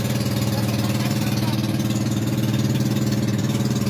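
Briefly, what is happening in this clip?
Motor outrigger boat (bangka) engine running steadily under way, a loud even drone heard from on board.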